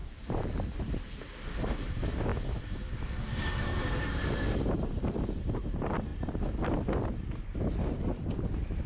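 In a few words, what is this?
footsteps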